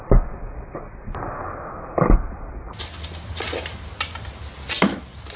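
Arrows shot from a bow striking an archery target, two sharp thuds about two seconds apart. After a cut, a few lighter clicks and then a louder sharp impact of a thrown knife sticking into a wooden target.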